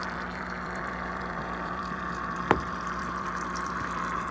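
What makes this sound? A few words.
sponge filter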